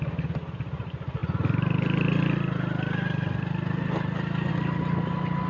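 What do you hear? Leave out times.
Small motorcycle engine running while riding, with an even low pulsing.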